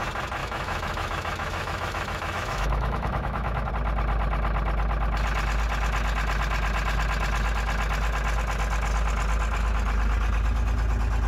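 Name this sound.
tractor engine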